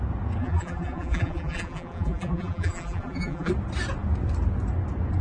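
A key rattling and clicking in the lock of a 1999 Kawasaki Vulcan Nomad's hard saddlebag as the stiff, possibly never-opened latch is worked open, with a string of small irregular clicks. A steady low rumble runs underneath.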